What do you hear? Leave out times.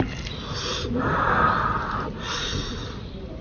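A person eating hot rice noodles.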